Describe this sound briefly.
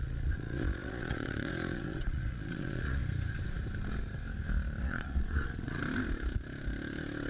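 Racing ATV engine running hard over a rough off-road course, its pitch rising and falling with the throttle, with the machine rattling and knocking over bumps.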